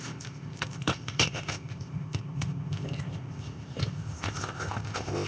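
Scattered light clicks and crinkles of plastic packaging being handled and opened to take out a new vinyl weeding pen.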